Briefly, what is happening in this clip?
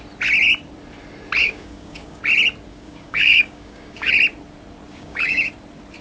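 Budgerigar nestling calling over and over.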